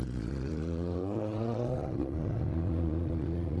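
Yamaha XJ6's inline-four engine revving up hard under acceleration, its pitch climbing for about two seconds, then dropping at a gear change and pulling on steadily.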